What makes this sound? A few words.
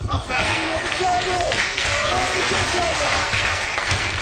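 crowd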